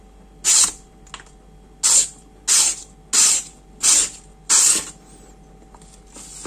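Stainless-steel blade of an SOG Aegis FL folding knife slicing through a sheet of paper in six quick, crisp swishes, about one every two-thirds of a second. A fainter rustle of paper follows near the end.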